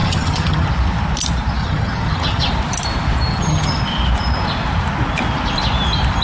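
Locking pliers being set and clamped onto a mower's rubber fuel line to pinch it shut: a sharp metal click about one and a half seconds in and a fainter one near three seconds. Faint bird chirps sound over a low steady outdoor rumble.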